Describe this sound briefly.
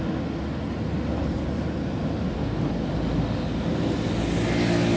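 Road traffic going past: car and motorcycle engines and tyre noise.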